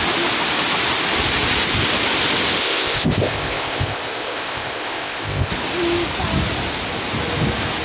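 Sea surf washing over shoreline rocks, a steady rushing of breaking waves, with a few low thumps of wind on the microphone and a brief low hooting tone about five and a half seconds in.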